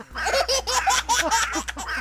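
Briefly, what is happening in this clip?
Excited human voices with repeated laughter-like cries rather than clear words.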